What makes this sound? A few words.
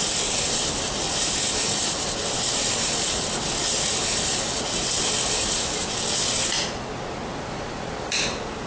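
servo mechanism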